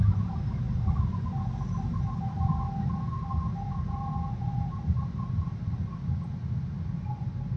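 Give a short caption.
MBTA commuter rail train pulling away from the platform: a steady low rumble from the train and its wheels, with a faint high whine that comes and goes.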